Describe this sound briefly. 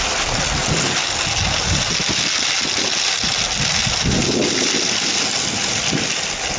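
A small electric Lego train motor whirring steadily as the locomotive plows through deep snow, with irregular crunching and scraping of snow against its front.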